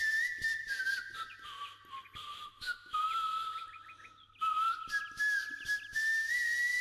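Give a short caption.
A tune whistled in short phrases that step down in pitch and start again higher, with a scratchy, crackly rustle coming and going alongside the phrases.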